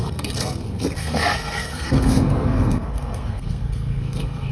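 Cooking oil being poured into a steel wok, splashing and swirling against the pan, with a low steady hum for about a second midway.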